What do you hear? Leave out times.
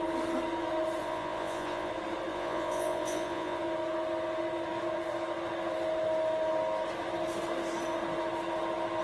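A steady mechanical hum held at one unchanging pitch with strong overtones, from machinery running in the workshop, with a few faint light clicks over it.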